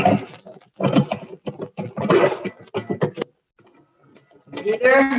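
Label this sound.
voice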